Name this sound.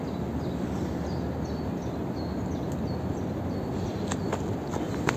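footsteps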